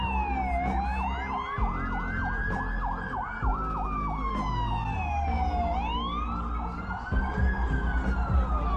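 Police sirens: one wails slowly, rising and falling every two to three seconds, while a second yelps quickly over it, with a low rumble underneath. Near the end a louder, lower whoop sweeps upward.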